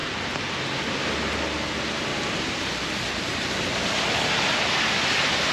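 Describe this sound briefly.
Heavy rain pouring on an umbrella overhead and on wet pavement, a dense steady hiss.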